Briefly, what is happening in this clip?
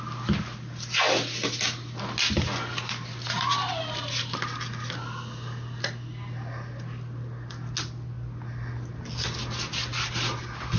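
Blue painter's tape being handled, torn and pressed over a door hinge: scattered sharp ticks and short rasping tears. A steady low hum runs underneath.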